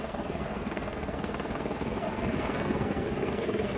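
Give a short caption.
Helicopter flying overhead.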